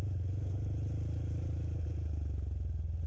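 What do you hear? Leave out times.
Single-cylinder sport quad engine running hard under the rider, its pitch rising and falling as the throttle is worked.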